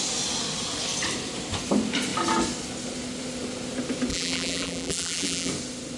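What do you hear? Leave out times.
Factory machinery running: a dense clatter of rapid metallic clicks.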